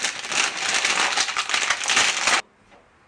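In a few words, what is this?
noodle packet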